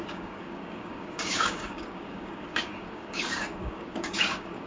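A spoon stirring paneer and onions through thick gravy in a pan, with about five short scrapes of the spoon against the pan over a steady hiss.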